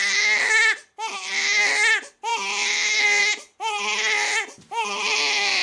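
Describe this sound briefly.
A newborn baby crying.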